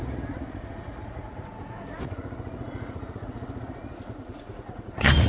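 Yamaha R15 V2 motorcycle's single-cylinder engine running steadily while riding, with one short click about halfway through. A man's voice cuts in loudly near the end.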